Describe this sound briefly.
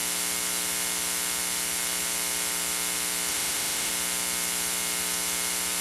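Steady electrical mains hum, a buzz of many evenly spaced tones at an unchanging level.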